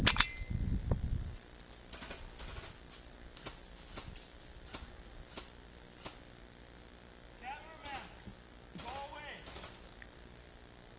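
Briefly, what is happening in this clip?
Airsoft guns firing.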